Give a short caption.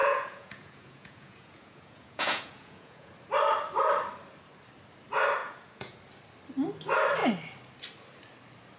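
A dog barking in short single barks at uneven intervals, about six in all, the last one sliding in pitch.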